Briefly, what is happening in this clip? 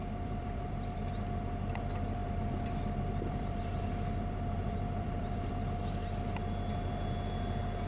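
An engine running steadily, with a few light clicks and knocks over it.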